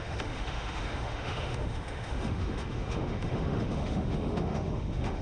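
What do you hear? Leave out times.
Wind buffeting the microphone over the steady rumble of a cyclocross bike racing across the course.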